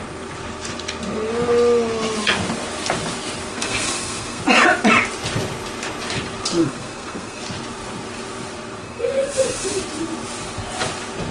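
A person coughing once, loudly, about four and a half seconds in. Short voiced hums come before the cough and again near the end.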